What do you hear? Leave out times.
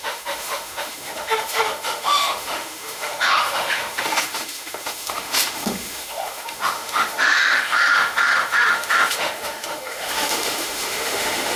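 A flock of greylag geese honking in several bouts of rapid calls.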